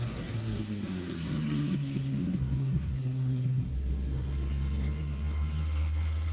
Brands Hatch GP Circuit, West Kingsdown, Longfield, UK - british superbikes 2003 ... superbikes ...
british superbikes 2003 ... superbikes free practice ... one point stereo mic to minidisk ...